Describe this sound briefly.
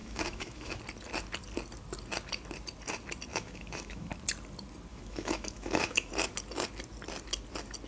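Close-miked chewing and biting of stuffed bell peppers and fresh cucumber: wet mouth sounds broken by irregular crisp crunchy clicks.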